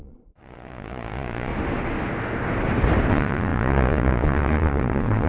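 Motorcycle riding at highway speed, heard through a helmet-mounted camera: wind rushing over the microphone over a low, steady engine hum. The sound drops out briefly just under half a second in, then the wind rush builds up over about a second and holds steady.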